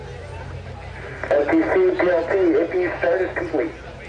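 A person's voice speaking loudly for about two seconds, starting about one and a half seconds in, over a steady low hum.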